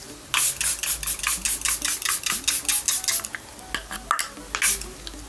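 Setting spray bottle pumped in a fast run of short spritzes with the pump clicking, then a few sharper clicks near the end.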